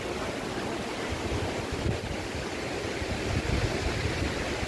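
Wind buffeting the microphone: a steady rushing noise with irregular low rumbles, and a single short thump about two seconds in.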